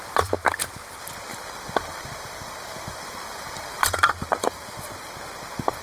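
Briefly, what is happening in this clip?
Hatchet splitting firewood on a log chopping block: several sharp chops at uneven intervals.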